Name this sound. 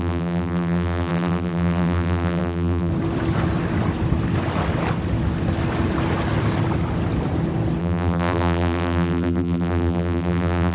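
waves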